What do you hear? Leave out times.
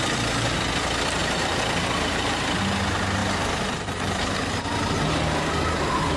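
Motor vehicle engine running at low revs, a steady low rumble whose pitch shifts slightly now and then.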